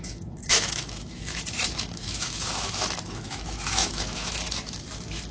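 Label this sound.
pack wrapper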